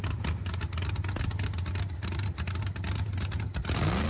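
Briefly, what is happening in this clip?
Car engine running steadily and loudly.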